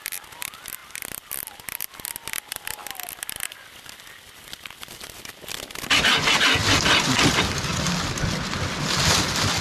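A bow saw cutting through a branch of a dead tree: rough, rasping push-pull strokes that start about five and a half seconds in, loudest at first. Before that comes a fast-forwarded stretch of rapid clicks and crackles as branches are snapped and cleared.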